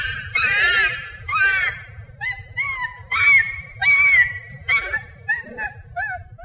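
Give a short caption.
Chimpanzee screaming.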